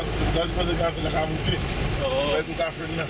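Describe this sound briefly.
Indistinct voices chattering inside a tour bus cabin over the steady low rumble of the moving bus.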